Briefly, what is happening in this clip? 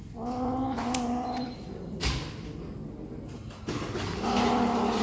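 A cat giving long, low, moaning growls over a piece of raw meat, three of them.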